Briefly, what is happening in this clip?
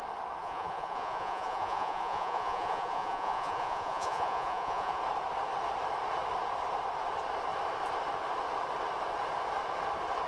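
KTR8000-series diesel express train running: a steady rumble and rail noise.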